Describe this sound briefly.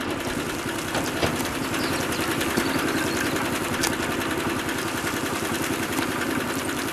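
Small motor running steadily, with a few sharp clicks scattered through it.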